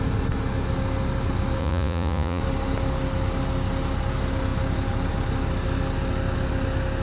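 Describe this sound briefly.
Steady drone of heavy machinery running, a constant hum over a low rumble.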